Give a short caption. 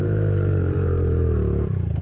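Pit bike engine heard close up from onboard as it is ridden, the revs climbing and falling again and again with the throttle.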